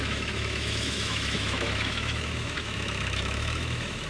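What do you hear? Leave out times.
Diesel engine of a compact machine running steadily close by, with a few brief louder bursts of working noise over it.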